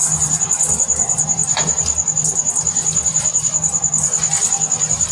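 A cricket chirping in a steady, rapid, high-pitched trill, with a single click about one and a half seconds in.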